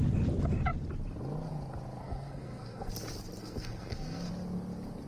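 A hooked fish splashing at the surface about three seconds in, over wind rumble on the microphone. A low whir rises and falls in pitch twice.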